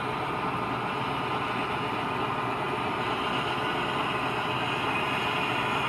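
Model diesel locomotive's MTH Proto-Sound 2 engine sound playing from its onboard speaker, a steady rumble with the train running forward along the track.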